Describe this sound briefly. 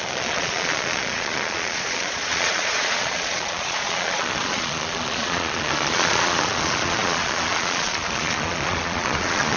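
Steady rush of sea water along a moving boat's hull, with wind buffeting the microphone.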